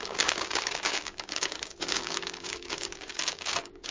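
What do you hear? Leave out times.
Anti-static plastic bag crinkling and crackling as it is handled and a motherboard is pulled out of it, a dense run of sharp crackles.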